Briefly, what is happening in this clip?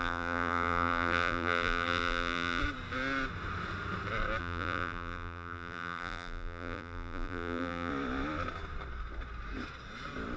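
Two-stroke KTM 250 SX motocross engine racing, its pitch rising and falling again and again as it is revved hard, shifted and backed off.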